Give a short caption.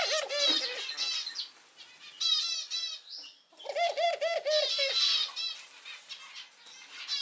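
Barbary dove (ringneck dove) giving its laughing call: several bursts of rapid, chuckling notes separated by short pauses.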